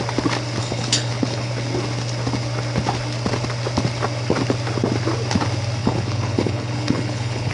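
Hoofbeats of a horse cantering on dirt footing: a quick, uneven run of soft thuds, over a steady low hum.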